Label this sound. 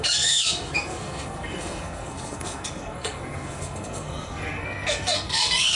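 magpie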